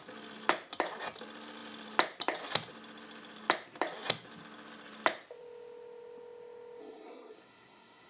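Rotary dial of a brass elephant telephone being dialed, heard as a run of sharp clicks on the line for about five seconds. The clicks are followed by one steady tone lasting about two seconds, the ringing tone of the called number.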